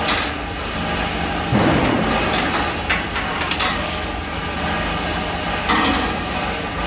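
Steel feeler gauge leaves clicking and rattling against each other as the set is fanned through, a few sharp metallic clinks over a steady workshop hum, the loudest about two-thirds of the way through.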